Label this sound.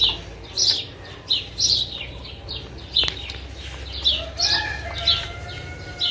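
bird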